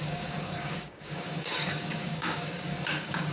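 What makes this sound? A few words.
potato masher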